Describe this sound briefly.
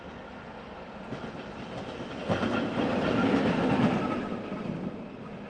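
ChME3 diesel-electric shunting locomotive, with its six-cylinder ČKD diesel engine, running light past at close range.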